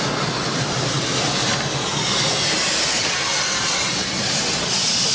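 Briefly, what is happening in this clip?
Narrow-gauge (750 mm) steam locomotive, a 1945 Jung tender engine, rolling past close at rail level. Steam hisses from around its cylinders over a steady low rumble of the wheels and running gear.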